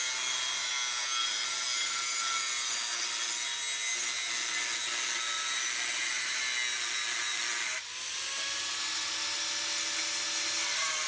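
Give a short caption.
Angle grinder with a cut-off disc cutting a metal tube, a loud steady whine with grinding.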